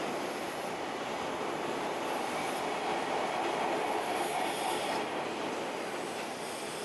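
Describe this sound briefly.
Tokyo Metro 16000 series electric train running past at close range, with a continuous rumble of wheels on rail.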